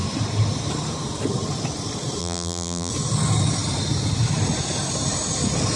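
Steady faint outdoor background hiss, with soft low rumbles coming and going.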